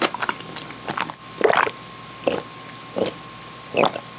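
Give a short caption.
Close-miked eating: a wooden spoon scraping a ceramic bowl, and chewing of curry rice with many wet mouth clicks.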